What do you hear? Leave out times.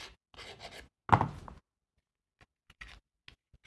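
Glue squeezed from a fine-tip plastic bottle as its tip scrapes along a wooden tag: soft scratchy rubs and sputters in short bursts.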